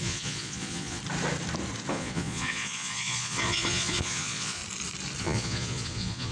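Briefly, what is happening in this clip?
A hot oil tempering of cumin seeds and dried red chillies sizzles as it goes into a steel pot of lentil-and-aubergine mixture, and a spoon stirs it, clinking and knocking against the pot several times.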